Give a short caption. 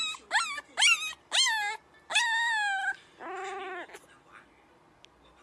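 Young puppy crying: a quick run of short, high yelps that rise in pitch.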